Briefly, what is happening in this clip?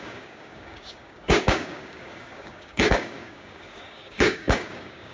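Celtic Fireworks 'Flash Harry' 16-shot cake with 20mm tubes, firing its shots into the air.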